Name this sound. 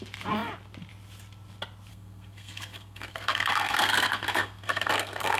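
eating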